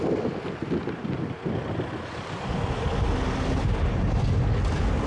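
Wind buffeting the microphone, and from about halfway a car on the road nearby coming closer, its engine and tyres a low rumble growing louder.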